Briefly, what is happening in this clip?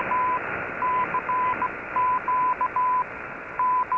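Morse code sent as a steady high beep in dashes and dots, spelling out the "CQ DX" call, over a constant bed of shortwave hiss and static. It is Radio Havana Cuba's broadcast on 15140 kHz, heard through an Icom IC-R8600 receiver in AM, with the narrow, muffled sound of shortwave reception.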